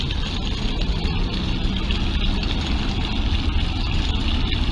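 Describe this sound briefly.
Small fountain's jets splashing steadily, over a constant low rumble.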